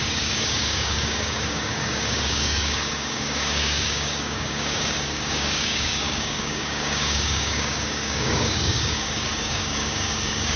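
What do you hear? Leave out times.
Pressure washer running: a steady motor hum under the hiss of the water jet rinsing chemical tar and glue remover off a car bonnet.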